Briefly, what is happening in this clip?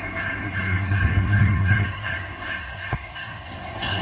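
Grade-crossing warning bell ringing steadily over the low rumble of approaching diesel locomotives.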